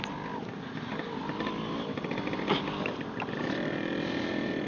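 Motorcycle engine idling steadily, with one sharp knock about two and a half seconds in.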